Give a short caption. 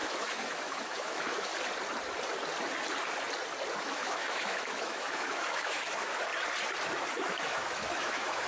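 Steady sound of running water, like a stream.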